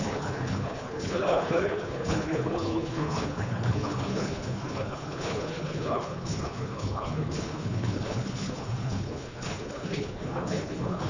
Hamburg-Altstadt, Hamburg, Tyskland - Lobby of Sofitel
Sofitel had a very special mood, when i was waiting in the lobby, so i thought why not share it.
6 March, 20:00